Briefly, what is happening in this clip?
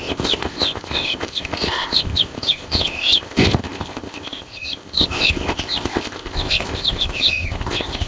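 A box of baby chickens and peachicks peeping continually.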